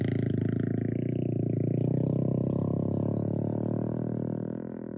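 A vehicle engine running steadily close by, then fading away over the last second or so.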